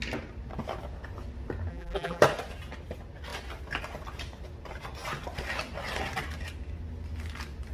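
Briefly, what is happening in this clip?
A cardboard trading-card box and foil card packs being handled on a table: rustling and scraping with scattered knocks.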